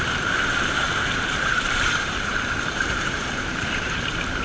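Water rushing and splashing around a pole-mounted camera held at the surface alongside a boat, with a steady high hum throughout.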